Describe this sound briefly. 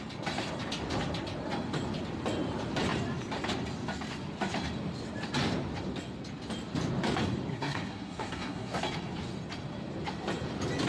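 Freight train of covered hopper wagons rolling slowly past at close range: a steady wheel rumble with many irregular sharp clicks and knocks from the wheels on the rails.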